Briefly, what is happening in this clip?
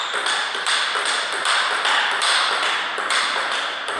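Table tennis ball hit back and forth in a long rally.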